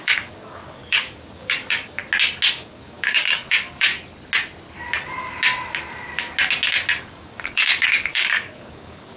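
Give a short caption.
Massage percussion on bare skin.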